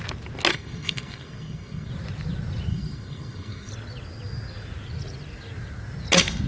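Novritsch SSG96 spring-powered bolt-action airsoft sniper rifle firing a single shot, a sharp snap about two-thirds of the way in, with a few lighter clicks near the start and a short rattle near the end. Wind rumbles on the microphone throughout.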